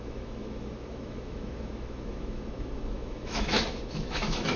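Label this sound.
lizard scuffle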